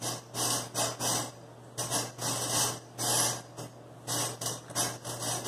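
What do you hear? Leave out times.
A man swinging, flipping and doing pull-ups on a guy-wired horizontal bar.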